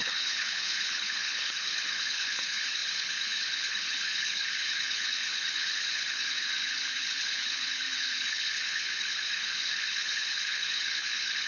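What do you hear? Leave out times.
Gin pole trucks running steadily as their winches slowly drag a drilling rig's drawworks off a bed truck, with a continuous high whine over the noise.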